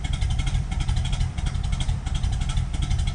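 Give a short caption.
Pontiac 400 V8 in a 1986 Firebird idling extremely rough through its dual exhaust, with a choppy, uneven lope that sounds like a big cam although the engine is not cammed. The owner guesses the fuel pump or fuel filter is starting to fail.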